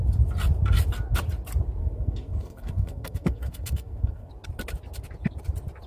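A shovel scraping and crunching in loose, gritty soil, mixed with the scuffs of work shoes on cement blocks. The sound is a run of short, sharp scrapes and clicks that comes in two busy stretches, near the start and again around the middle, over a low rumble.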